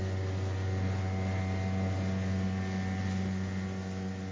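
Outboard motor running steadily at cruising speed, pushing a small aluminium boat across the lake, with an even hiss of wind and rushing water over the engine's drone.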